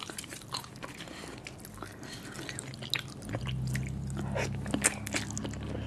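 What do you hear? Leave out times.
Close-miked eating of cheesy spicy instant noodles and chewy rice cakes: irregular wet chewing, biting and lip-smacking clicks.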